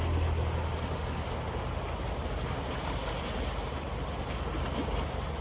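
Steady rush of water pouring out of a concrete culvert into a ditch, with a constant low rumble underneath.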